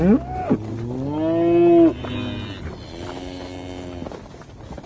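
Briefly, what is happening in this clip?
Young cattle (calves) mooing, four calls one after another.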